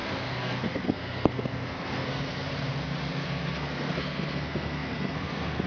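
Steady low engine drone under wind buffeting the microphone, with a couple of light knocks about half a second in.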